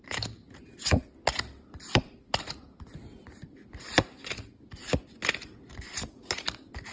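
Pokémon trading cards flipped through by hand, one card slid off the front of the stack to the back at a time. Each move gives a crisp little snap of card on card, about two or three a second, with a short pause around the middle.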